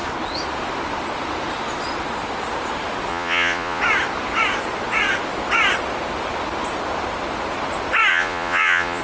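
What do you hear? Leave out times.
A crow cawing: a run of five short harsh caws.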